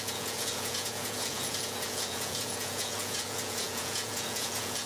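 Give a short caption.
Old Farmall 806 tractor engine running steadily under load while pulling a hay baler in the field.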